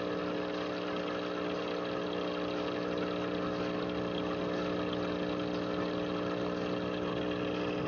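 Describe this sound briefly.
Aquarium air pump humming steadily, with air bubbling through the tank's box filter.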